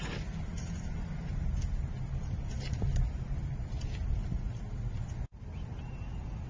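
Summer-night outdoor ambience on a phone microphone: a steady high insect drone, with low wind rumble underneath and a few faint clicks. The sound cuts out for an instant about two-thirds of the way through. No thunder is heard.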